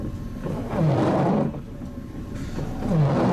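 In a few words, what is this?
windscreen wiper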